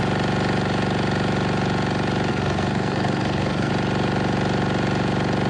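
Denyo DA-2405 diesel generator engine running steadily under a heater load of about 1.6 kW, fuelled with diesel emulsified with 20% water.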